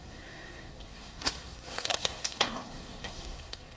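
Scattered light clicks and rustling from handling a Strand stage light on bubble wrap while working at it with a screwdriver, with a cluster of clicks about two seconds in.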